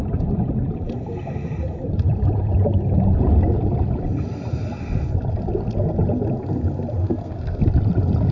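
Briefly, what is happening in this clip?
Scuba diver breathing through a regulator underwater: a steady low rush of water.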